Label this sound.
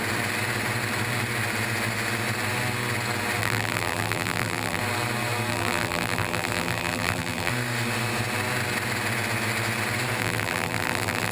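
multirotor drone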